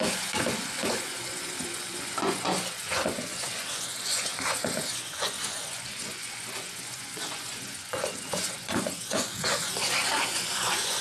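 Jaggery melting into syrup with ghee and a little water in a non-stick frying pan, sizzling steadily while a wooden spatula stirs it, knocking and scraping on the pan now and then, several times about two and a half seconds in and again near the end.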